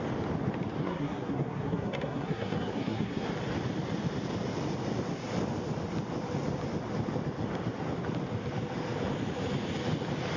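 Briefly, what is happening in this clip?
Steady rushing travel noise of a moving vehicle, with wind on the microphone and a faint steady hum underneath.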